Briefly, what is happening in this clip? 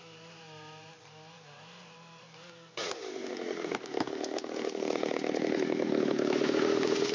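Chainsaw running as it cuts through the trunk of a large tree, its pitch shifting now and then.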